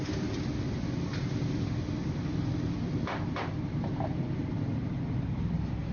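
Steady roar of a gas wok burner under an iron wok, with a steel ladle stirring and scraping the frying chilli chicken. Two sharp clanks of the ladle on the wok come about three seconds in, followed by a lighter one.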